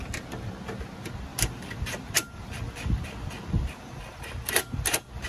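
Scattered metallic clicks and clinks of a socket extension and the aluminium AC line fitting being handled at a car's AC condenser, a few sharp taps with the loudest near the end.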